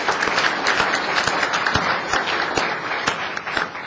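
An audience applauding, a dense patter of many hands clapping that eases slightly near the end.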